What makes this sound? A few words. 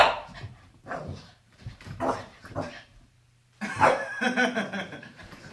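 dog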